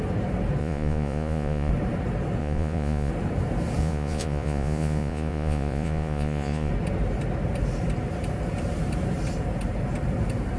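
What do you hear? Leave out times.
Car driving on a city road, heard from inside the cabin: steady tyre and road noise with engine hum.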